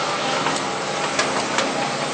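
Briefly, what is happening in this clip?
Daewoo 220LC-V hydraulic excavator's diesel engine running under load while its bucket scrapes, knocks and crunches through broken reinforced concrete.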